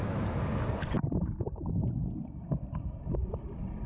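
Pool water heard through a waterproof camera: splashing and wide-band din at the surface, then about a second in the sound turns suddenly muffled and low as the camera goes under the water, with scattered bubbly clicks and knocks.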